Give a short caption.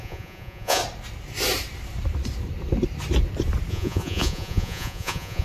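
Scattered light clicks and taps as a used metal head gasket is handled and set against the deck of an engine block.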